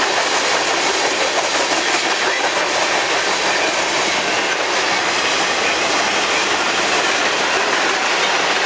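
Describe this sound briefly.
Freight train cars, mostly tank cars with some boxcars, rolling steadily past at close range: a continuous rumble and clatter of steel wheels on the rails.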